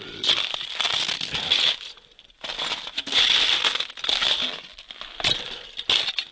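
Footsteps crunching through dry snow and over jumbled river-ice hummocks, a crunch with each step, with a brief pause about two seconds in.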